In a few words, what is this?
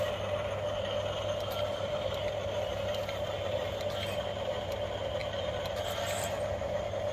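RC truck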